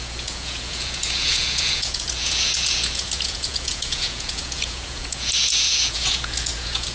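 Irregular keystrokes on a computer keyboard, typing, over a low steady hum.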